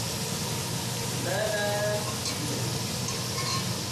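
Prawn curry in a thick coconut-cashew gravy sizzling in a black iron kadai while a flat spatula stirs it, with a few light clicks of the spatula against the pan in the second half.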